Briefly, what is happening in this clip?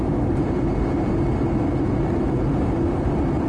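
Steady airliner cabin noise from an Airbus A320 descending to land, heard from a window seat beside the wing: engine noise and rushing airflow blend into a constant, unchanging drone with a faint steady high whine.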